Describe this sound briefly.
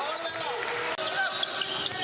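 Game sounds of indoor basketball on a hardwood court: the ball bouncing as it is dribbled, short high squeaks of sneakers, and players' voices calling out during play.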